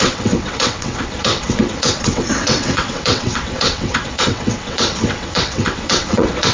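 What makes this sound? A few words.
priming pump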